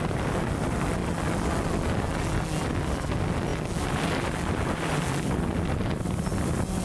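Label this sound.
drone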